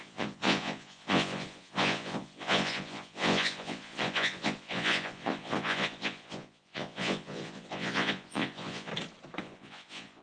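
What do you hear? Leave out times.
Repeated kicks against a shed wall's sheathing between wooden studs.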